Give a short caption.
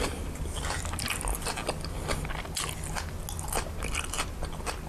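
Close-miked eating.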